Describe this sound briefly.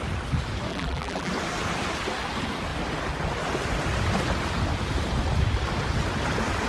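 Small waves washing onto a sandy shore in a steady hiss.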